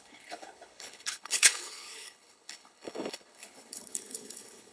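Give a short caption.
A knife chopping raw goose pieces on a wooden chopping block, with sharp, irregular strikes.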